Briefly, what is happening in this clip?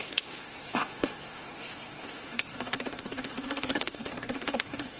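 Green molding sand being rammed by hand into a wooden flask with a metal rammer: irregular dull knocks and clicks as the rammer strikes the sand and brushes the flask.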